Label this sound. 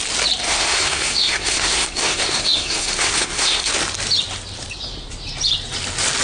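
aluminium foil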